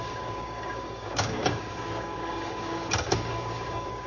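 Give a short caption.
Silhouette Cameo cutting machine plotting with a Sharpie.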